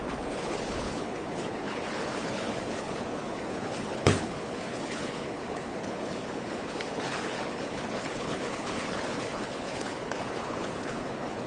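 A steady rushing noise with no monkey calls, broken by one sharp knock about three and a half seconds in.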